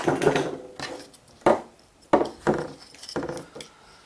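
Handling noise of a small dimmer circuit board and its black plastic housing: a run of sharp knocks and clatters, about five, with rubbing between them. The sharpest knock comes a little under two seconds in.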